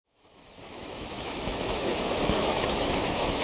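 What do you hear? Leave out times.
Steady rain falling, an even, dense wash of noise.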